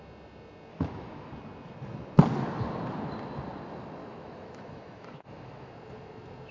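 A light knock, then about a second and a half later a much louder sharp bang that rings on in the large hall, dying away over a couple of seconds.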